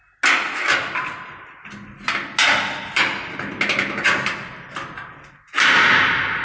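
A metal rod clamp knocking and scraping against a machine's steel frame as it is hooked into place: a handful of sharp clanks, each with a short ringing fade, the loudest about five and a half seconds in.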